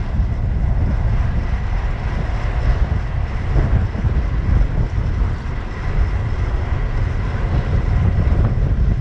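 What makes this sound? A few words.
wind noise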